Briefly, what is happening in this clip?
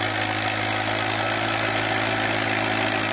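Tractor's diesel engine running steadily under load as it pulls a cultivator through the field, growing steadily louder as it approaches.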